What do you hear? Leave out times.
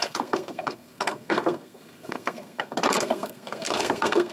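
Wooden marionette dog clattering on wooden deck boards.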